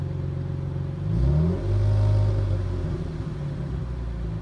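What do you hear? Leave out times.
Muffler-deleted 3.2-litre V6 of a 2015 Jeep Cherokee Trailhawk idling and revved several times.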